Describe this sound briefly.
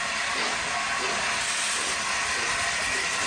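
Peppercorn A1 Pacific steam locomotive 60163 Tornado, a three-cylinder engine, pulling away.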